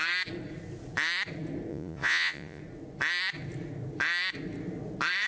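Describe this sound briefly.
Hen duck quacking loudly.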